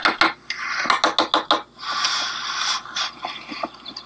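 Moist potting soil being scraped out of a flower pot: a quick run of sharp taps and knocks, then a longer scraping rasp, growing fainter near the end. The soil is from a compressed soil disc that was soaked in water until it expanded, then mixed.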